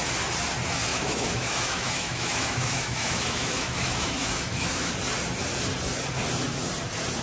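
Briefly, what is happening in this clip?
Sandpaper hand-sanding a car body panel coated in filler primer.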